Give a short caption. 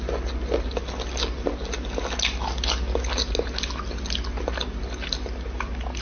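Close-miked chewing, biting and wet mouth smacks of a person eating chicken biryani and a sauced chicken leg by hand, over a steady low hum.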